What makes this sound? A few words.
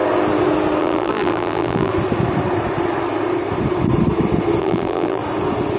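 insect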